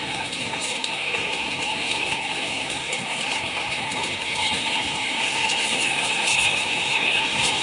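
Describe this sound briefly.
Large metal lathe boring the inside of a steel screw barrel: a steady metallic rattling cutting noise with a high scraping edge, and a couple of sharp clicks.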